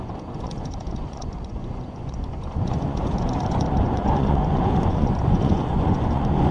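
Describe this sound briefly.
Wind buffeting a mountain biker's camera microphone at speed, over the rumble of the bike's tyres rolling down a dirt trail.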